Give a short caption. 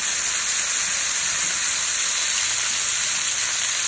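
Chicken leg quarters frying in hot vegetable oil in a nonstick pan: a steady, even sizzle.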